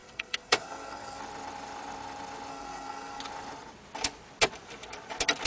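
Cassette mechanism of a BMW's Philips 4:3 navigation/radio unit working: a couple of clicks, a small motor whirring steadily for about three seconds, then a quick run of mechanical clicks and clacks as it completes its cycle.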